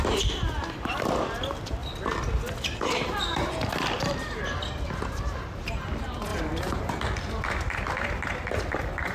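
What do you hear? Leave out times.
Tennis rally.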